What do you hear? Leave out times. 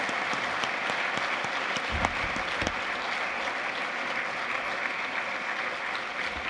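Lecture-theatre audience applauding steadily, many hands clapping at once.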